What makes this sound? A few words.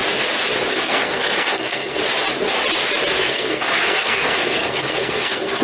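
jar and spoon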